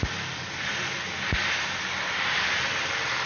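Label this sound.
sizzling batter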